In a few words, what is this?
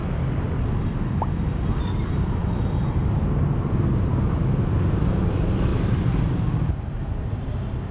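traffic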